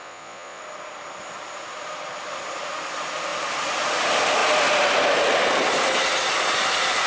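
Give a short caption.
Electric-hauled freight train passing through a station at speed: it grows louder as it approaches.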